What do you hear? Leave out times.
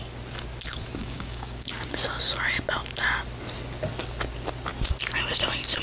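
Close-miked chewing and wet mouth sounds picked up by an earphone microphone held at the mouth. Scattered sharp clicks run through it.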